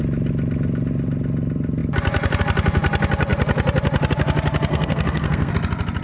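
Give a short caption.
Single-cylinder diesel engines of two-wheel walking tractors chugging under load as they pull trailers, with a fast, even firing beat.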